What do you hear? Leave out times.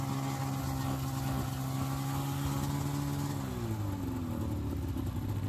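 2000 Polaris 700 snowmobile's two-stroke engine running steadily under way.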